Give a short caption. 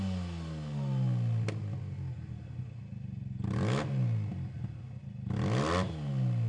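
Yamaha TMax 560's parallel-twin engine revved from idle in short blips, each rising and falling. A few softer revs come first.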